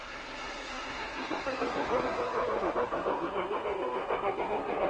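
Steam tank locomotive working as a banker, pushing a train up a steep gradient. A rising hiss of steam gives way, about three seconds in, to fast rhythmic beating.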